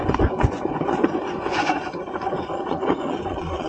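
Axial SCX10 Pro radio-controlled rock crawler climbing a near-vertical rock face: irregular scraping, clicking and knocking of its tyres and chassis against the rock.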